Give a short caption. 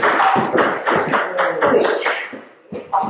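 Table tennis rallies: the ball clicks off the bats and bounces on the table in quick series, with short pauses between points.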